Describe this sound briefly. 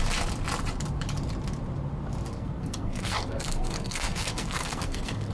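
Foil wrappers of 2021 Panini Phoenix football card packs being torn open and crinkled by hand, in short scattered bursts.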